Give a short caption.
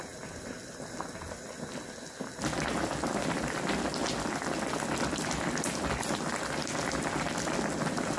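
Pork bulgogi hot pot boiling on a portable gas burner.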